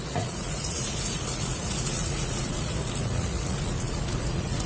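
Beaten egg mixture sizzling steadily in a hot pan as it is poured in around the layered pathiri.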